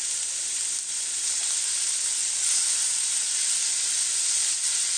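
Sliced onion, capsicum, tomato and cabbage sizzling in hot oil in a kadhai as they are lightly roasted, a steady high hiss. A spatula stirs through them near the end.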